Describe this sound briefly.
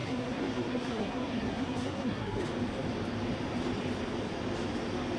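ÖBB Railjet passenger train rolling slowly past along the platform: a steady rumble with a low hum and a few faint clicks from the wheels.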